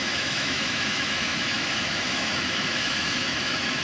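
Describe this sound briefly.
Eurocopter EC135 helicopter running on the ground with its rotors turning: a steady turbine whine and rotor noise.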